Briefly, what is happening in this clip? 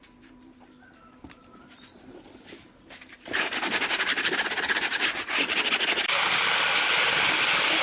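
Electric angle grinder with a sanding pad running and sanding a curved wood strip.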